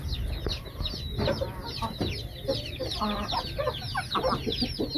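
Aseel chickens clucking now and then over a steady patter of short, high chirps, with one sharp click about a second in.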